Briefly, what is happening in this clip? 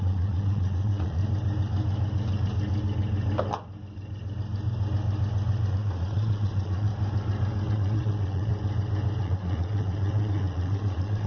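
Carbureted 350 small-block V8 of a 1978 Chevrolet C10 idling steadily just after a cold start, its oil pressure running high.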